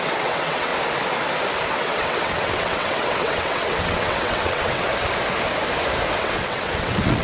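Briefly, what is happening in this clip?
Shallow rocky stream rushing over and around boulders, a steady rush of running water.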